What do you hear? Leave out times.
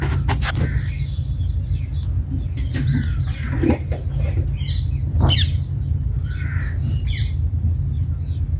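Assorted outdoor bird calls: short chirps and calls scattered throughout.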